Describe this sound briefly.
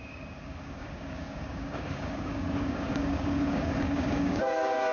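Norfolk Southern freight train led by GE diesel locomotives approaching and passing close by.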